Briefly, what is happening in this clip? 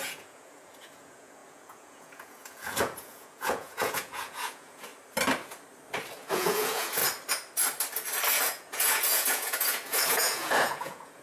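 A kitchen knife cutting bitter melons (goya) in half lengthwise on a cutting board: irregular cutting strokes and knocks of the blade on the board.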